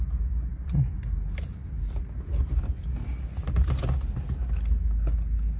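Hands rummaging through a bundle of wires and plastic connectors at the back of a car stereo unit: scattered rustles and light clicks over a steady low hum.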